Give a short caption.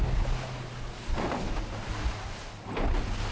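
Outboard motors droning steadily as a boat runs through a swell, with the hull slapping down on the waves several times and wind buffeting the microphone.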